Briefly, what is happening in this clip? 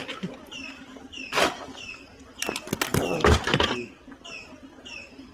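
Sharp knocks and taps at irregular intervals from masons laying block walls, heard over a bird's short high chirps that repeat throughout.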